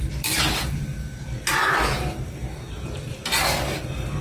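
A ladle stirring chicken and potatoes in a pan of simmering broth, scraping against the pan three times.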